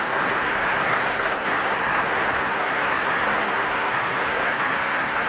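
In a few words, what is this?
river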